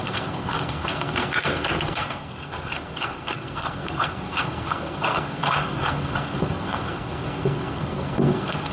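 Scattered light clicks and rubbing from fingers handling a small ATV carburetor's top cap and rubber boot, with a few sharper clicks about one and a half seconds in and again near the end.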